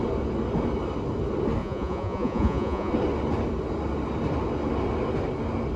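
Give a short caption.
Running noise of an Indonesian executive-class passenger train coach at close to 100 km/h, heard from inside: a steady rumble of wheels on the track.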